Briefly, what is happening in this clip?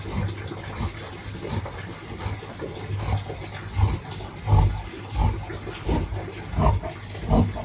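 Large tailoring shears cutting through blouse fabric.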